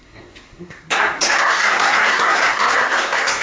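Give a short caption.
Audience applauding.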